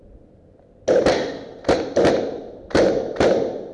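Airsoft gun fired in quick single shots, about seven sharp cracks coming in loose pairs. Each crack echoes briefly in the bare room.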